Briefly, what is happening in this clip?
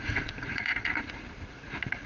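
Someone walking through forest undergrowth: irregular knocks, scrapes and rustles from footsteps and brushing past plants, with a couple of brief pauses.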